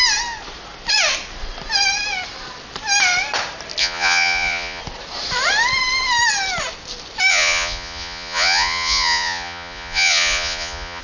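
A cat meowing over and over, about ten calls roughly a second apart, each rising then falling in pitch, one drawn out longer about halfway through.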